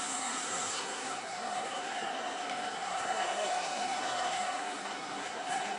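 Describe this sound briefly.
Electric Cat forklift driving with a load, its motor giving a steady whine over a noisy hum.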